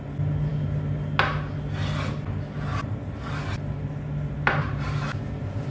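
Kitchen knife cutting through a block of firm tofu onto a bamboo cutting board, twice: each stroke is a sharp tap of the blade on the board followed by a short scraping rub.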